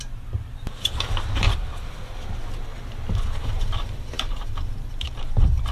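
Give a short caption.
Hands working the parts of a diesel air heater being taken apart: many small irregular clicks and rattles of metal and plastic pieces and wiring.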